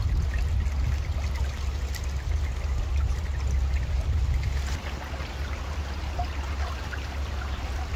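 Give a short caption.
Small forest creek trickling and babbling steadily over rocks, with a steady low rumble underneath.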